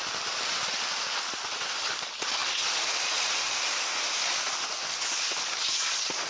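Skis gliding over crusted snow in a steady hiss, with a few sharp crunches from ski poles being planted.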